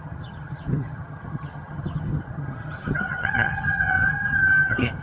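Rooster crowing once: a single long call of about two seconds, starting about three seconds in. A couple of low thuds come before it.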